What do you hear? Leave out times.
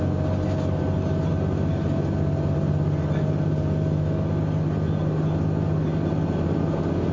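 Inside a 2002 Blue Bird CS transit bus on the move: its Cummins ISC diesel engine and Allison B400R automatic transmission running steadily, with a steady whine over the engine and a few sharp rattles.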